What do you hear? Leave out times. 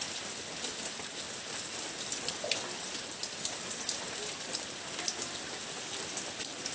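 Monsoon rain falling steadily, splashing into muddy puddles and onto leaves.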